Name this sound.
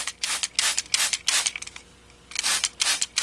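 spray bottle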